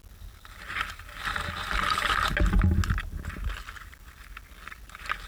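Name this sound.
grass rustling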